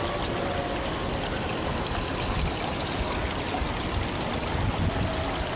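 Steady trickle and splash of water running into a garden koi pond.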